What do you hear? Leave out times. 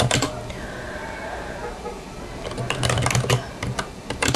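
Computer keyboard typing: several short bursts of keystrokes with pauses between them.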